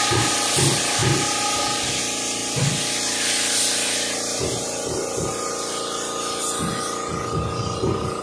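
Spray gun spraying lacquer sealer thinned with lacquer thinner: a steady hiss that thins somewhat about halfway through.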